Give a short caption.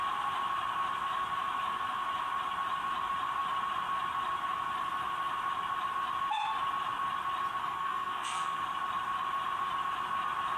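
Sound decoder of a Brawa H0 model of the DR E42 electric locomotive, playing its standing-still sound through the model's small speaker: a steady hiss with a thin steady whine.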